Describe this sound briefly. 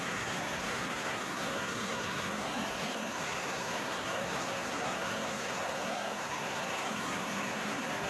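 Corn-cleaning machine running steadily: the drone of its small engine mixed with a continuous rattle from the shaking mesh sieve and the shelled corn kernels moving through it.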